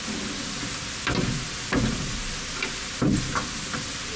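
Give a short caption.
Half a dozen faint, sharp knocks and taps at uneven gaps, each with a short ring in the church's echo, from people stirring in the wooden pews. They sit over a steady faint hiss.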